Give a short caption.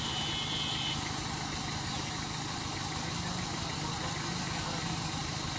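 Vehicle engines idling with a steady low hum.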